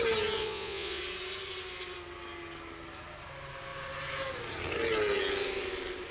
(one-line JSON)
{"title": "Lillingstone Dayrell with Luffield Abbey, UK - British Motorcycle Grand Prix 2016 ... moto two ...", "date": "2016-09-02 10:50:00", "description": "moto two ... free practice one ... International Pit Straight ... Silverstone ... open lavalier mics on T bar ...", "latitude": "52.07", "longitude": "-1.02", "altitude": "149", "timezone": "Europe/London"}